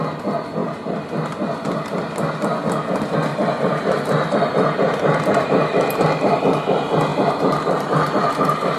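Lionel O-gauge model train running along the track as it comes closer, a fast, even rhythm of wheel and motor noise with light clicks, growing louder.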